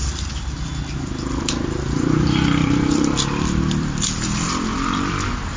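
A low engine hum that swells about two seconds in and fades toward the end, with two sharp clicks.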